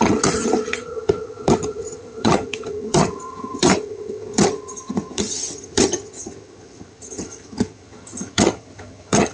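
Cardboard figure box being handled and turned over in the hands: a series of light, irregular taps and clicks from fingers and nails on the box.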